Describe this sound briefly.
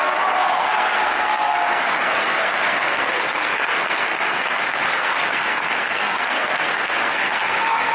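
Audience applauding steadily at the close of a soprano aria, with a few voices calling out from the crowd now and then.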